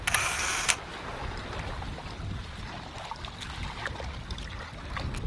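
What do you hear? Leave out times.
Wind buffeting the microphone, with low handling rumble while walking barefoot over sand and rock.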